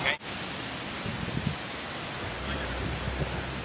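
Wind rushing over the microphone with ocean surf behind it; a low wind rumble grows stronger from about two and a half seconds in.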